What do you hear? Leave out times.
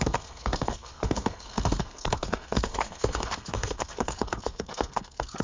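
A horse walking on hard ground, its hooves clip-clopping in a quick, irregular run of sharp knocks.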